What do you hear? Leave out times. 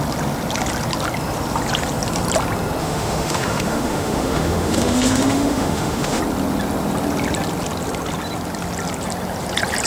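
Lake water lapping against a stone shoreline, a steady wash with many small scattered splashes and clicks.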